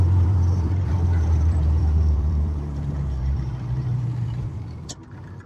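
Honda K24A2 2.4-litre four-cylinder in a Civic EK hatchback, heard from inside the cabin as the car slows down: a loud low engine hum that fades away about three and a half seconds in.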